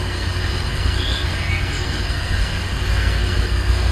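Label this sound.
boat engine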